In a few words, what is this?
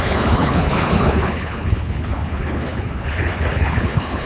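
waves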